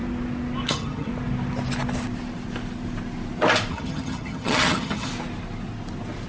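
Clothes being packed into a hard-shell suitcase: a few clicks, a sharp knock about three seconds in, and fabric rustling about a second later, over a steady low hum in the room.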